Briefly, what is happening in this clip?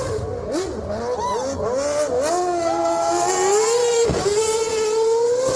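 Red Bull Racing Formula 1 car's engine revving hard, its high note sweeping up and down as it accelerates and shifts.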